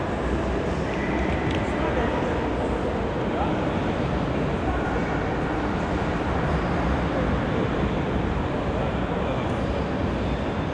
Praha, hlavní nádraží, old station hall - old station hall, steps and ambience
the cafe has disappeared, no vienna waltz here anymore. only few people are using this entrance. steps of passers-by on a piece of wood on the floor, hall ambience.
(SD702, AT BP4025)